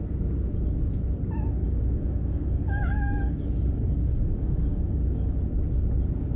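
Cat meowing twice: a short meow about one and a half seconds in, then a longer one about a second later, over a steady low rumble.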